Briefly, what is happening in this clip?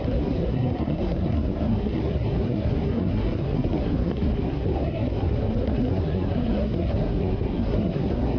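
Car driving at speed, heard through a camera mounted outside on its body beside the front wheel: a steady rumble of wind, tyre and engine noise.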